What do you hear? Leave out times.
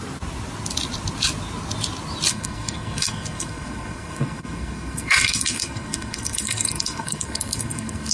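Scissors cutting open balloon stress balls filled with clear glue and food dye, and the filling being squeezed out into a bowl and worked as slime, in several separate bursts with quiet gaps between.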